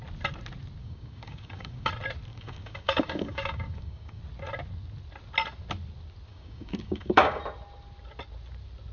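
Sharp metal clinks and knocks as a peavey's hook bites into a log and turns it on the ground, over a steady low rumble. The loudest clank comes about three-quarters of the way in and rings briefly.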